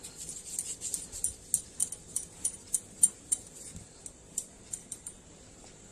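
Light, irregular high clicks and clinks of bangles on the wrist as the hands roll a small ball of dough between the palms, busiest in the first half and sparser after.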